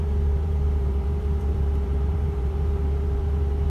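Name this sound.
truck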